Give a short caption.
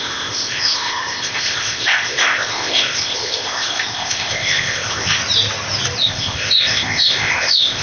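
Chicks peeping.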